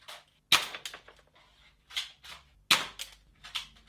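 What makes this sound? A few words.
airsoft pistol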